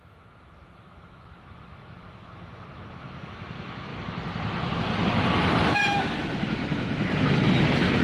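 A train approaching, its rail noise growing steadily louder until it passes close by. Just over five and a half seconds in it gives one short, high horn toot.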